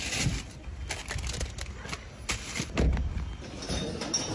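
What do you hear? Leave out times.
Knocks and thuds of a car being loaded and its door shut.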